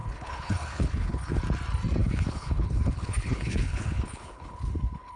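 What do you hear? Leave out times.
Scale RC crawler (RC4WD Trail Finder 2) climbing over slate: a steady thin whine from its electric drive, with its tyres and chassis knocking and clattering on the stone.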